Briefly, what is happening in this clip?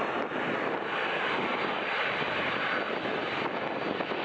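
Airbus A330-300 jet airliner on final approach passing low overhead: its engines' roar builds to a loud, steady rush.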